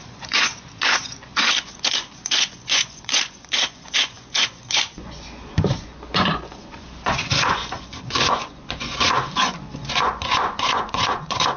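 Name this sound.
knife chopping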